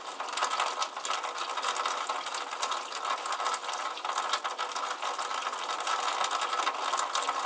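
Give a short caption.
Water running out of a downspout and splashing onto wet paving: a steady, dense crackle of small splashes with no deep rumble.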